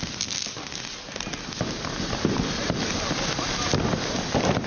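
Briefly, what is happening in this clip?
Ground fireworks going off: a fountain spraying sparks with a steady hiss, with dense crackling and many short sharp pops throughout.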